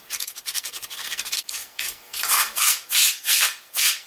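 Dry toothbrush scrubbing the dusty circuit board of a clock radio, bristles rasping in short strokes: faint at first, then about two regular strokes a second from around halfway.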